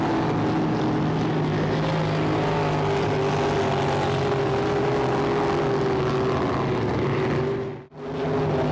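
Racing speedboat engines running hard as several boats lap the course, a loud, steady engine note, with a sudden brief drop-out about seven and a half seconds in.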